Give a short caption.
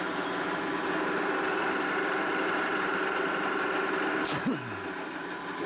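Lagun vertical milling machine running, its cutter taking a light pass across an aluminum Harley panhead cylinder head under power feed.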